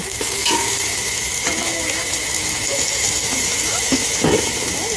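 Sliced shiitake mushrooms frying in a metal pot, a steady crackling sizzle, with one sharp knock about four and a half seconds in.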